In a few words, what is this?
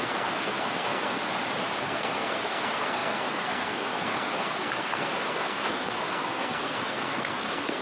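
stream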